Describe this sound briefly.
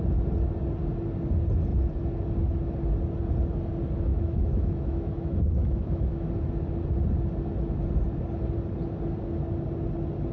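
Cabin noise of a Boeing 737-300 on the ground, heard from a seat over the wing: a steady rumble from its CFM56-3B2 engines running.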